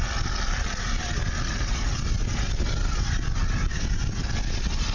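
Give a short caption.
Compressed gas hissing steadily from a cylinder valve through a hose into an inflating weather balloon, over a low rumble.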